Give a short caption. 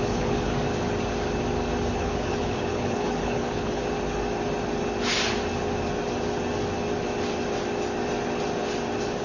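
A steady mechanical hum.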